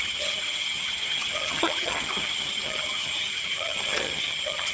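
Frogs calling in short croaks, a handful of times, over a steady high-pitched drone of insects.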